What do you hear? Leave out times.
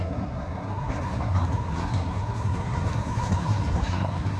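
Tram running on the track.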